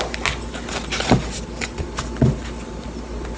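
Tarot cards being handled: a few scattered light clicks and taps as a card is drawn from the deck, the sharpest knock nearly two and a half seconds in.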